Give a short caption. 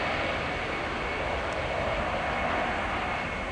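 Airbus A319-111 airliner's twin CFM56-5B turbofans spooling up to takeoff power.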